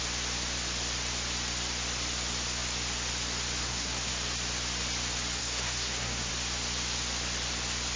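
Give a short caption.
Steady hiss of static with a low electrical hum underneath.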